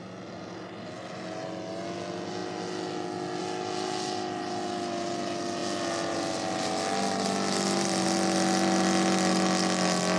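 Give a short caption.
The 70 cc seven-cylinder Seidel radial engine of a scale model Udet Flamingo biplane, running in flight.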